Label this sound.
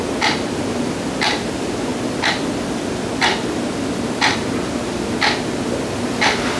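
wall clock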